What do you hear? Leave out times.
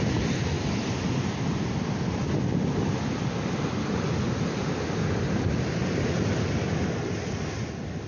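Strong surf breaking and churning against a concrete breakwater and its rock armour, a continuous loud rush, with wind buffeting the microphone.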